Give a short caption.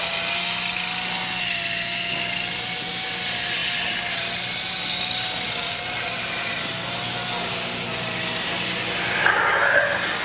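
Air-powered hand sander with a sanding drum, used on the edges of wooden swing slats, over the steady din of factory machinery.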